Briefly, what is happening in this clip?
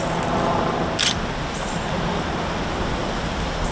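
Lava fountain erupting from Kīlauea's Fissure 8 vent, a steady deep rushing noise.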